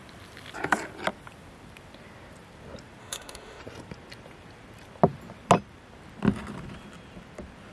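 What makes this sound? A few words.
mugs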